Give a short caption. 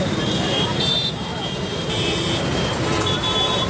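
Congested road traffic: vehicle engines running in a steady rumble.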